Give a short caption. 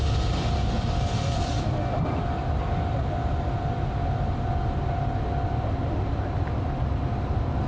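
Izuhakone Railway 1300 series electric train standing at the platform, its under-floor equipment running with a steady low rumble.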